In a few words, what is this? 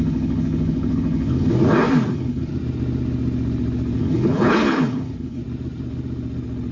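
motorcycle engine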